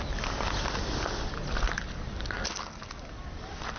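Handling and movement noise from a handheld camera: scattered light crackles and clicks over a low rumble.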